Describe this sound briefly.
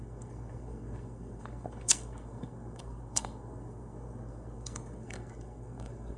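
Close-up eating of a chocolate-coated ice cream bar: biting and chewing, with sharp cracks of the chocolate shell at scattered moments.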